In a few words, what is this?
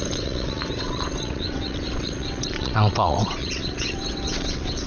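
insects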